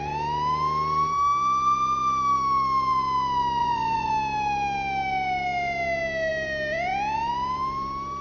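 A siren wailing: its pitch rises over about two seconds, falls slowly for about five, then rises again near the end, over a steady low hum.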